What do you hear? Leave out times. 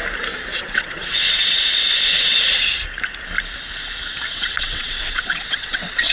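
Scuba diver breathing through a regulator underwater: a hiss on each inhale and a rush of exhaust bubbles on each exhale, in slow breaths repeating several times.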